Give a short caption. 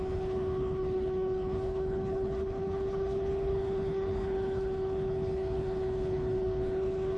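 Kawasaki ZX-25R's 250 cc inline-four engine through an SC-Project exhaust, held at high revs in a steady highway cruise.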